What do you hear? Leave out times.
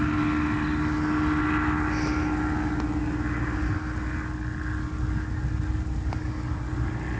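Hurricane ultralight airplane's engine and propeller droning steadily in flight, one even pitch held throughout.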